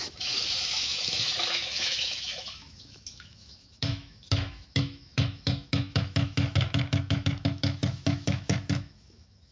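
Pesticide sprayer jet hissing for about three seconds. Then a louder, rapid run of mechanical knocks, about five a second, lasts some five seconds and stops suddenly.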